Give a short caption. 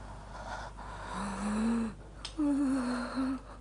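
A person's voice making drawn-out moans and gasps.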